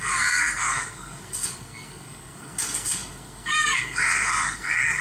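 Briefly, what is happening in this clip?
A group of house crows cawing over and over in quick runs, with short pauses between the runs: mobbing calls aimed at a barn owl.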